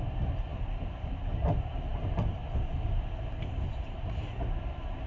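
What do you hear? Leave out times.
Passenger train running, heard from inside the carriage: a steady low rumble with irregular clicks and knocks throughout.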